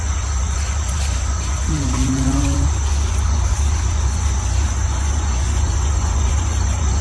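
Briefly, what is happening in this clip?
Steady high buzzing of an insect chorus over the low rumble of a car's engine heard from inside the car.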